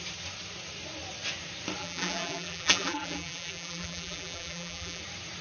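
Soaked chana dal deep-frying in hot oil with a steady sizzle. A few small clicks and one sharp knock nearly three seconds in.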